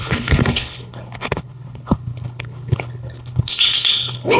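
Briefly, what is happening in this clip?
A young puppy whining and yipping close to the microphone.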